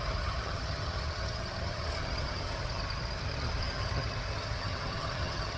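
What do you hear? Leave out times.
Massey Ferguson 385 tractor's diesel engine running steadily under heavy load as it hauls an overloaded sugarcane trolley, growing a little louder as it draws near.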